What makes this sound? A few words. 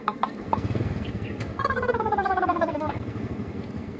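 motorcycle engine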